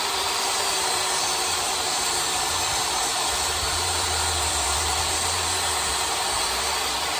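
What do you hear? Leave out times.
Portable jobsite table saw's motor running steadily at full speed, a high whine over a constant rush, during a test pass with the blade lowered so no wood is cut.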